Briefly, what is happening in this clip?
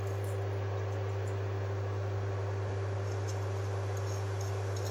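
Induction cooktop running under a steel saucepan of water, pandan leaves and palm sugar: a loud, steady electrical hum with fan noise.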